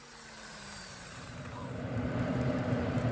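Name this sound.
forge blower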